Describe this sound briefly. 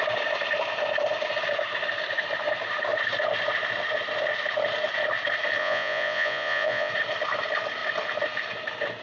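DF64V 64 mm flat-burr coffee grinder running at 600 RPM through an 18 g single dose of beans: a steady motor hum with a continuous crackle of beans being crushed between the burrs.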